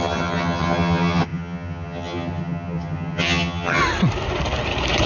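BMX bike rolling down a rough concrete slope, tyres running on the grainy surface, with a few sharp knocks and clatters from the bike about three and a half and four seconds in and once more near the end, and a short falling squeal around four seconds in.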